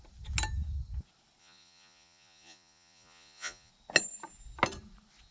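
Handling rumble, then three sharp metallic clinks of hand tools and metal parts on a propane regulator bracket, one ringing briefly.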